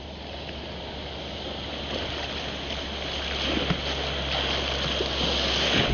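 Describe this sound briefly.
Ocean surf and rushing whitewater close around a helmet-mounted GoPro, with wind buffeting the microphone.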